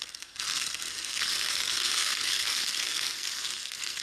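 A recording of plastic being crunched and crinkled, played back after being normalized to −6 dB. It is a dense crackling rustle with little low end, and it grows louder about half a second in.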